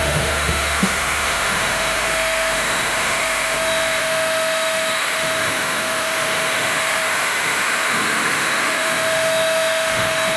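Handheld electric paint spray gun running steadily as it sprays wood finish: a continuous fan-motor hiss with a steady high whine.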